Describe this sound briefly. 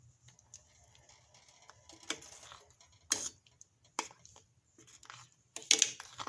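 Metal spoon scraping and clinking against a stainless steel saucepan while stirring thick grits, in irregular sharp clicks and short scrapes.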